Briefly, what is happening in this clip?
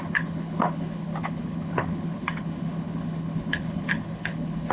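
Wooden Japanese yosegi marquetry puzzle box being worked by hand: its sliding panels knock and click into place in irregular sharp wooden clicks, with a few brief soft scrapes as panels slide.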